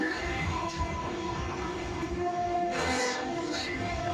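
Union Pacific diesel freight locomotives passing close by at a grade crossing, a steady rumble of engines and wheels on the rails. The tail of a long horn blast for the crossing cuts off at the start, and a short horn blast sounds about three seconds in.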